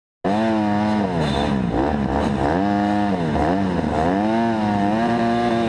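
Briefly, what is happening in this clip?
Super mini motocross bike engine heard from its on-board camera, revving up and down.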